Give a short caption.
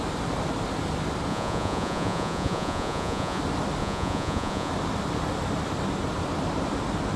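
Escalator running while being ridden upward: a steady, even rumble and hum of the moving steps and drive, with a faint steady tone through it.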